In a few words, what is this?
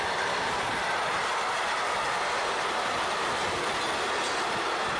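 freight train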